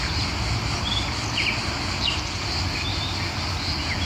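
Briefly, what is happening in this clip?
Many small birds chirping, with short calls and little trills scattered over a steady outdoor background noise.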